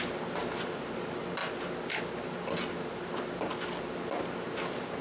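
Scattered faint clicks and taps at an irregular pace as raw chicken strips are handled and moved between a clear plastic tray and a black plastic container, over a faint steady hum.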